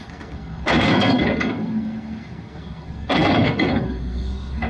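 Caterpillar excavator's bucket being jerked to shake out stuck mud: two heavy metallic clanks about two and a half seconds apart, each with a rattle that fades over about a second, over the steady low running of the engine.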